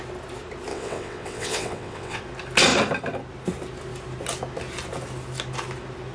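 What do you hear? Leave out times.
Wooden beehive frame parts clattering and knocking as they are handled and unpacked from a cardboard box.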